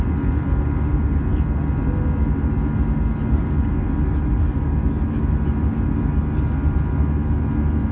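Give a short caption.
Airbus A320's CFM56 turbofan engines at takeoff thrust, heard inside the cabin just behind the wing, through the takeoff roll, lift-off and climb. A steady loud rumble with a buzzing whine of many steady fan tones over it.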